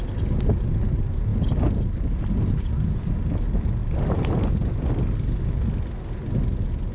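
Steady low rumble of wind buffeting a GoPro's microphone during a bicycle ride, mixed with the rolling noise of the ride.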